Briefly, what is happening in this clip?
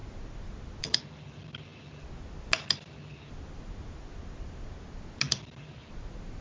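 Computer mouse clicking.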